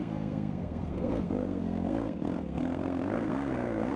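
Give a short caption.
Motocross bike engine under hard riding, its pitch repeatedly climbing as the throttle is opened and dropping on gear changes and when the rider backs off.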